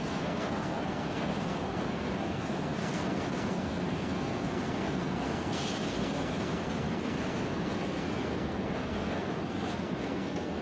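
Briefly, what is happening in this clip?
Freight cars (boxcars and covered hoppers) rolling past steadily, their wheels clattering over the rail joints.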